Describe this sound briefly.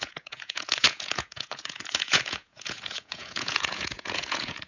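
Resealable plastic packaging bag of a squishy toy being handled and opened.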